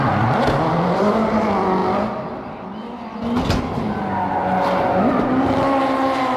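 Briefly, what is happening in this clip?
Ken Block's Ford Fiesta gymkhana car, a turbocharged four-cylinder rally car, revving up and down hard while drifting, with tyres squealing and skidding.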